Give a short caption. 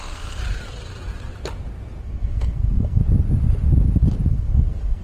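Bosch 11264EVS rotary hammer with an HS1924 ground rod driver bit, hammering half-inch rebar into the ground.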